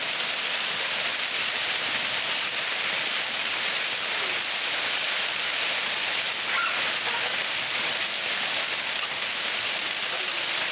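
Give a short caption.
Hail mixed with rain falling steadily on a courtyard of rubber patio tiles and garden plants: a dense, even hiss of countless small impacts.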